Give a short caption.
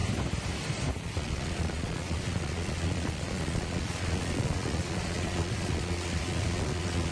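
Mosmatic TYR duct cleaner's rotating high-pressure water jets spraying inside a pipe, a loud, steady rushing hiss.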